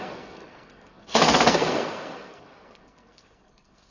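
Automatic gunfire: the echo of a burst dies away at the start, then a short burst of rapid shots comes about one and a half seconds in, its echo trailing off over the next second and a half.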